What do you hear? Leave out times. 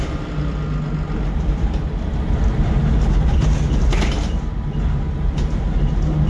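MAN 18.240 bus's six-cylinder diesel engine running under way, heard from inside the saloon.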